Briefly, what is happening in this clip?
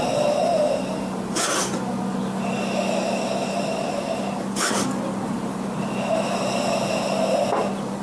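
Ibuki breathing in karate.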